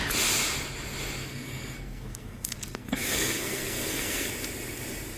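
A woman's slow, paced breath close to the microphone: a drawn-out inhale of about two seconds, a pause of about a second while she holds it, then a long slow exhale. This is an in-for-three, hold, out-for-three relaxation breath.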